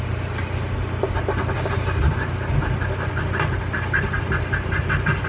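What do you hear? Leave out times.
Pencil scratching across paper in rapid short strokes, drawing short fur hairs.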